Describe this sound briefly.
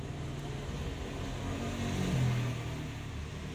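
A motor vehicle's engine running past.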